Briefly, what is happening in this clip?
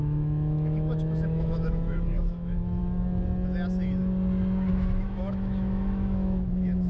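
Citroën Saxo Cup race car's 1.6 16-valve four-cylinder engine, heard from inside the cabin while it is driven hard on a circuit.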